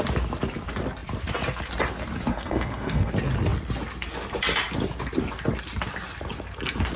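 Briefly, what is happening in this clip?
Two Yorkshire terriers and a Shih Tzu eating wet food from small bowls: faint chewing, smacking and licking, with a few sharper clinks of a bowl.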